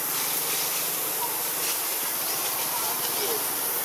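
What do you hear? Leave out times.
Steady outdoor ambience: an even high hiss with faint, short animal chirps scattered through it.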